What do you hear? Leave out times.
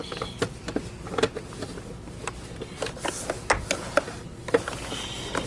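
Microfiber cloth wiping and buffing the plastic body of a Miele canister vacuum, with scattered sharp clicks and knocks as the housing is handled.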